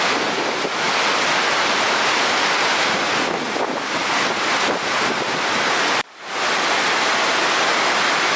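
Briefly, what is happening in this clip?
Steady rushing of a large waterfall, a dense even wash of falling water.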